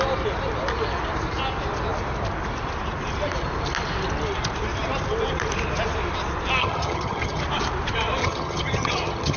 Ravensberg, Kiel, Deutschland - Field hockey training
Field hockey training (parents team) for fun in the evening
Zoom F4 recorder, Zoom XYH-6 X/Y capsule, windscreen